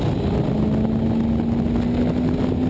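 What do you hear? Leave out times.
Boss Hoss 502 motorcycle's 8.2-litre Chevrolet big-block V8 running loud at road speed.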